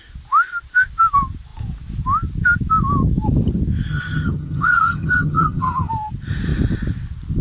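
A person whistling a short tune in three phrases, each opening with an upward slide and then stepping down in pitch, over a low rumble.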